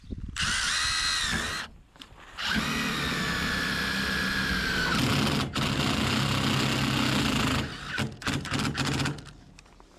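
Cordless drill driving a screw through a metal-faced sandwich panel into the steel frame: a short whining spin, then a longer run of about five seconds that turns lower and heavier about halfway through. A few knocks and clicks follow near the end.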